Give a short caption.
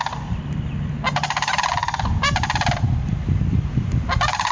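A pair of sandhill cranes calling.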